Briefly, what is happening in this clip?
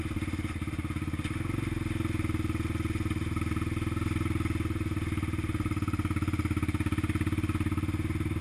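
Honda XR200 dirt bike's single-cylinder four-stroke engine running as it is ridden along a trail.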